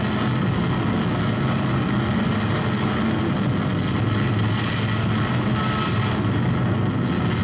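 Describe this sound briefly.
A loud, steady mechanical hum with a low drone, unchanging throughout, like an engine or motor running.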